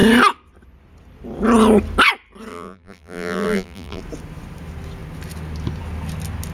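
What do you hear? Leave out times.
Jack Russell terrier puppies barking and growling in short, high calls.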